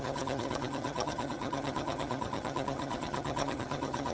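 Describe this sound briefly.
Domestic electric sewing machine running fast and steady, free-motion stitching through layered fabric with a darning foot fitted.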